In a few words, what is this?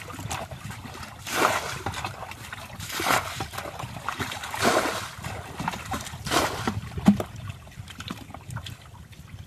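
water splashing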